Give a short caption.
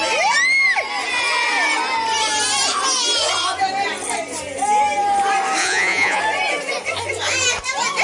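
A group of children shouting and cheering excitedly, many high voices overlapping, with adult voices mixed in.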